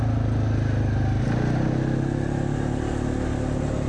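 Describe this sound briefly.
ATV's single-cylinder four-stroke engine running under way, its pitch rising and falling several times as the throttle is opened and eased.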